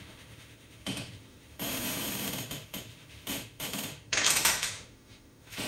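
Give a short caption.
Coloured pencils on paper: several short bursts of scratchy shading strokes, with pencils knocking lightly as one is set down and another picked up.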